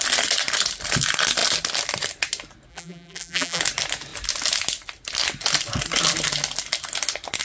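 Foil wrapper of a trading card pack crinkling and tearing as it is picked and ripped open by hand, in several bursts with brief pauses between; the wrapper is stubborn and hard to open.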